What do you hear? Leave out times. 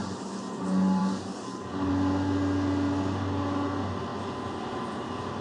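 Tormach 770MX CNC mill roughing an aluminium workpiece on a fourth-axis rotary under coolant spray.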